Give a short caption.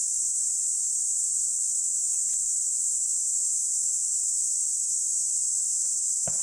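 A steady, dense, high-pitched chorus of insects running without a break. A few faint taps and rustles sound close by underneath it.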